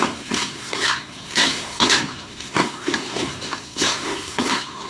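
Wooden spatula scraping and turning fried rice in a metal wok over the heat: irregular scraping strokes, roughly one or two a second, over a faint frying sizzle.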